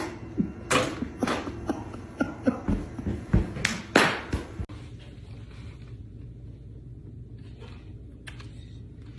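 A cat knocking a plastic water bottle against its metal food bowls: a rapid run of hard knocks and clatters, cut off suddenly about four and a half seconds in, after which only quiet room sound with a few soft bumps remains.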